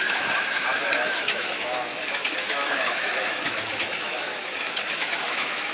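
Slot cars running on a multi-lane track: a steady whirring of small electric motors with light clicks, over people talking.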